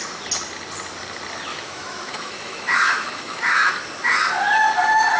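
A rooster crowing once, starting about two and a half seconds in: a few rising syllables ending in a long held note. Small birds chirp faintly before it.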